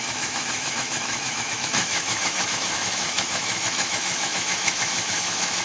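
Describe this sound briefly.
Countertop blender running steadily, puréeing tomatoes, red pepper and celery into a thick dip.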